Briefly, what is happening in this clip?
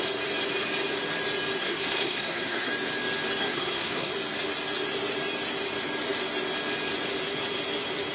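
CNC chair-leg profiling machine cutting a wooden blank held by vacuum and clamps: a steady machine whine under the noise of the cutter working through wood.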